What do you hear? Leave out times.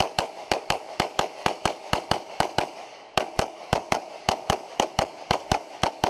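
Rapid pistol fire from an STI open-division race gun in .38 Super with a compensator.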